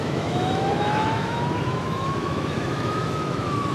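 A siren wails on the road, its pitch rising slowly for about three seconds and then starting to fall, over steady street traffic noise.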